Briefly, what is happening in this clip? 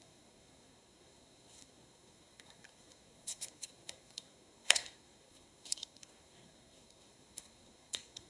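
Scattered small plastic clicks and taps from a GoPro MAX 360 camera and its battery being handled as the battery is fitted into the camera body.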